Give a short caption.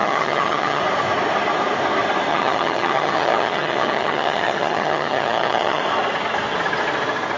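Steady engine sound of a radio-controlled scale model construction vehicle, a Liebherr 634 crawler loader, running without a break over steady exhibition-hall background noise.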